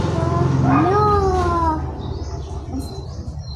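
A single drawn-out call, rising and then falling in pitch and lasting about a second, followed by a few faint high chirps.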